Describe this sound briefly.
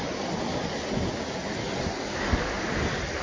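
Small waves washing in over sand and rocks, a steady surf hiss, with wind buffeting the microphone as a low fluttering rumble.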